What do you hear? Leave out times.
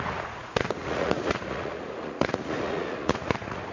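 Klasek Dum Bum F2 salute cake firing its 20 mm shots.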